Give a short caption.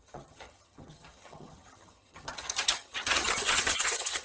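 A sheet of paper being crumpled into a ball by hand.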